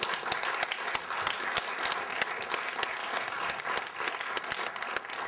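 Audience applauding: many hands clapping together, breaking out suddenly and keeping up a dense, even clatter.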